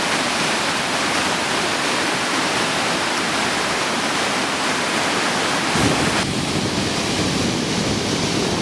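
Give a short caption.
River water rushing over a weir in high flow from a dam release, a steady loud rush of whitewater.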